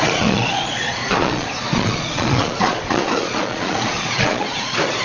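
1/10-scale 2WD short course RC trucks racing on a dirt track, their motors and tyres making a steady noisy wash, with several sharp knocks between about one and a half and four and a half seconds in.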